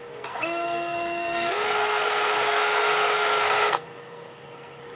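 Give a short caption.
Electric drill spinning a tungsten TIG electrode against a grinder to grind it to a point.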